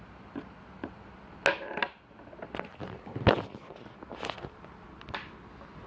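Handling noise from the recording camera being picked up and moved: a string of irregular knocks, rubs and rustles, the loudest a sharp knock about three and a half seconds in.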